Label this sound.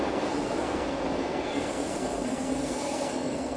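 electric train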